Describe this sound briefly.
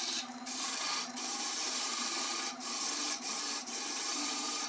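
Turning tool cutting a spinning glued-up wooden vase blank on a wood lathe: a steady scraping hiss of shavings peeling off, broken now and then by brief gaps.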